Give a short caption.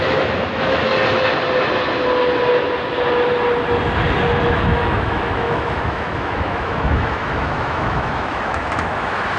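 Boeing 777-300ER's GE90 turbofan engines passing close on final approach.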